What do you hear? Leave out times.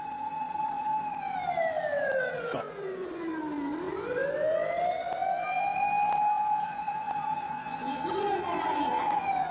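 Siren wailing. Its held tone slides slowly down and back up, holds.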